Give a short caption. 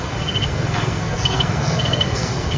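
Steady animal chirping.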